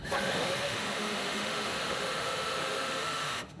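A small motor running steadily with a hissing rush and a faint high whine, cutting in and out abruptly.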